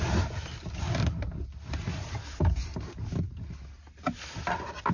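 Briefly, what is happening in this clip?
Plastic clicks, knocks and rubbing from hands working on a Hyundai Avante AD's glove box, turning its side stoppers to release it, with several sharper knocks among the irregular handling noise.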